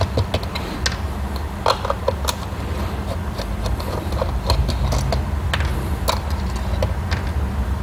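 Screwdriver backing small screws out of a plastic light housing: scattered light clicks and ticks from the bit and screws, with a few louder clicks about one and a half seconds in and near the end.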